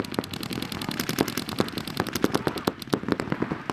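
Paintball markers firing rapidly: a dense run of sharp pops, many a second, in quick uneven streams.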